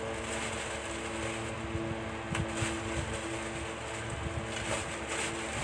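Plastic shirt packaging rustling and crinkling in bursts as it is opened by hand, over a steady motor hum.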